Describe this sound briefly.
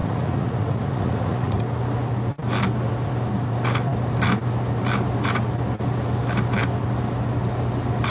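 Scattered single clicks from a computer mouse and keyboard, about a dozen at irregular intervals, over a steady low hum.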